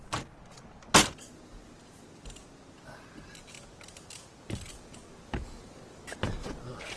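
A series of sharp knocks and clunks, the loudest about a second in, as padded board bags and their straps are handled on a truck camper's roof rack.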